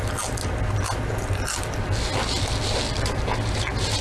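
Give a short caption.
A person chewing crisp food close to the microphone: irregular wet crunches and small bites.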